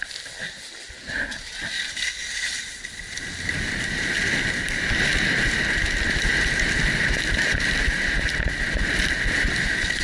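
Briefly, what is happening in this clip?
Rushing wind on the microphone of a camera carried at speed down a ski run, mixed with the scrape and chatter of edges on packed snow, with a steady high whistle throughout.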